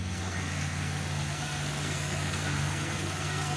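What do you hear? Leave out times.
Kubota rice combine harvester's diesel engine running steadily at a constant speed, getting slowly louder as the machine comes closer.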